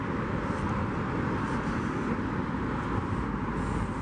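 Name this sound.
road traffic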